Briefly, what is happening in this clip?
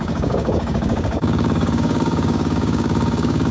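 A bangka outrigger boat's engine running under way, a loud, rapid, even chugging.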